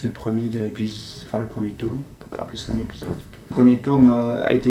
Court-St.-Étienne, Belgique - Claude Barre
Fragment of an interview of Claude Barre, who write books. He explains why he writes detective stories.